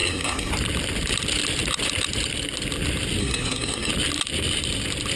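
Mountain bike rolling fast down a dirt singletrack: a steady rumble of wind on the microphone and tyres on dirt, with the bike rattling and clicking sharply over bumps several times.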